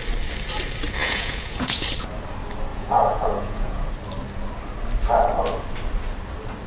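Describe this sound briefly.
Meat skewers sizzling over hot charcoal.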